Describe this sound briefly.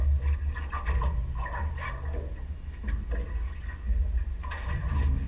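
Uneven low rumble of wind and water noise on a small boat at sea, with several sharp knocks against the hull or deck.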